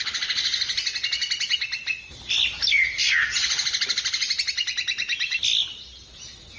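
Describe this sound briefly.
Myna (sáo đen) calling: a long, varied stream of harsh chattering and whistled notes, broken by short pauses.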